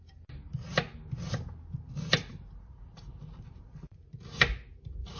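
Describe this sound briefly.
Kitchen knife chopping chayote on a bamboo cutting board.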